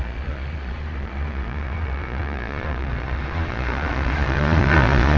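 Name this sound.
jet airliner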